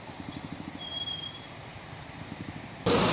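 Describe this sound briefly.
Flooded river rushing, fairly quiet.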